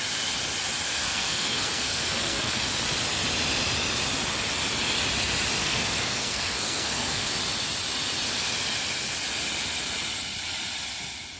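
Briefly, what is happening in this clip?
LMS Jubilee class 4-6-0 steam locomotive No. 45596 Bahamas venting steam in a loud, steady hiss.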